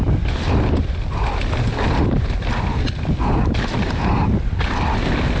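Downhill mountain bike running over rough trail: wind rushing over the microphone with a constant low rumble and rapid rattling knocks from the bike.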